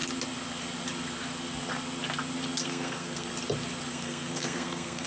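Eating sounds of fried chicken being pulled apart by hand and chewed: a few soft clicks and crackles over a steady electrical hum, with one sharper knock a little past the middle.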